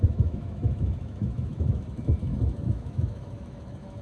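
Distant fireworks bursting in quick succession: a dense run of low booms and thuds that thins out after about three seconds.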